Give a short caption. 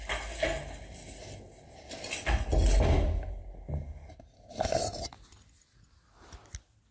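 Gold-toned silver jewellery clinking and jingling irregularly as bangles and chains are handled and moved about, with a few dull knocks.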